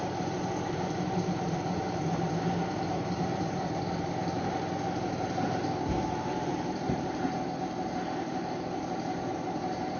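Steady mechanical hum with a faint, constant high tone running through it.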